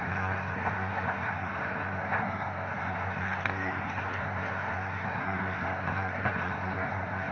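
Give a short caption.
Hitachi Zaxis 200 hydraulic excavator's diesel engine running steadily as the boom and bucket work, with a steady whine over the engine hum. A few brief knocks sound over it.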